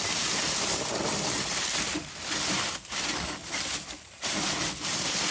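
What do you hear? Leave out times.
Dry leaves crunching and rustling steadily, broken by a few short pauses.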